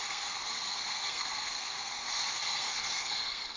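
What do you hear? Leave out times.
Bicycle being ridden over rough off-road ground, heard through a head-mounted action camera.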